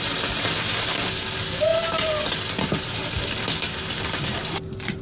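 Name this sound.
frying bacon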